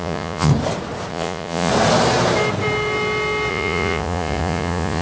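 A vehicle door slams shut with a sharp bang. Then a rush of vehicle noise, and a car horn sounds once, held steady for about a second and a half.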